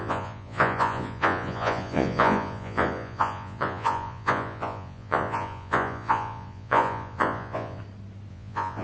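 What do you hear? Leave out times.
Table tennis balls clicking off the bats and table in a quick, even run during multiball forehand practice, with two short pauses.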